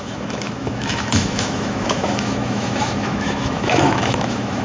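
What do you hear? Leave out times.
A few scattered plastic clicks and knocks from handling a sewing machine's accessory compartment.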